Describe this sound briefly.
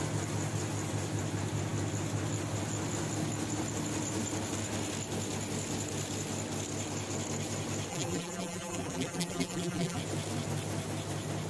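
High-speed paper straw wrapping machinery running.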